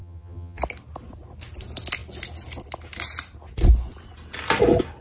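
Tape seal on a plastic deli cup being cut with a hobby knife and peeled off: light scraping and clicks, then two short tearing rips about one and a half and three seconds in, followed by a dull thump of the cup being handled.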